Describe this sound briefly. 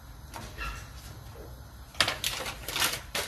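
Kitchen handling noises at the stove: a series of sharp clicks and knocks from utensils and a spoon against a metal pot.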